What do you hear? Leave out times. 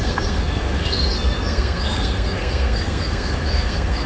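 An insect's rapid, even trill at one high pitch runs on without a break, with short chirping bird calls scattered through it. Underneath is a steady soft hiss of gentle rain, with a few sharp ticks.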